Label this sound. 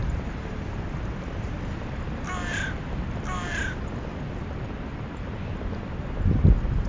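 bird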